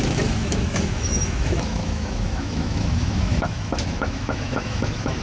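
A steady low rumble of street traffic throughout. In the second half, a run of about eight quick, evenly spaced knocks, roughly four a second: a cleaver chopping roast pork on a cutting board.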